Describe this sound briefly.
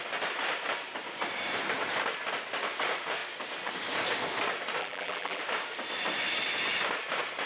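Freight train of loaded hopper cars rolling past close by: a steady rumble of steel wheels with a fast clicking over the track and a high wheel squeal that comes and goes several times.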